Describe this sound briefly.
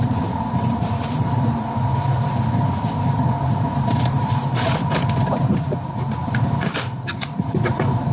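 Steady machine hum with a few faint steady tones.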